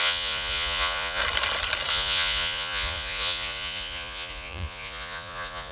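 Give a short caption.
Electric ducted fan of an FMS F-35 Lightning V2 64 mm RC jet running on the ground while the jet taxis.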